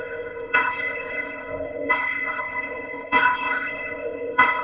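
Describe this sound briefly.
A ring of three church bells, tenor 6-0-6 in B, rung full-circle from ropes.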